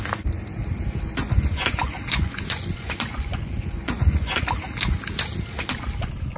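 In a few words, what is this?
water balloon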